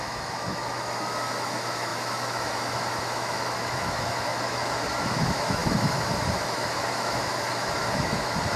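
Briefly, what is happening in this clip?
Twin squirrel-cage blower fan running hard on a bench power supply.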